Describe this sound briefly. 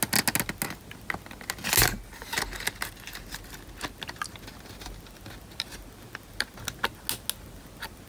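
Irregular small clicks and taps of plastic and metal parts as the circuit board and tape mechanism of a Sony TCM-450 cassette recorder are handled and fitted into its shell.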